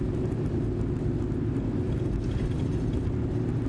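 Steady low drone of a car driving along an open road, heard from inside the cabin: engine and tyre noise, with no change in pitch or level.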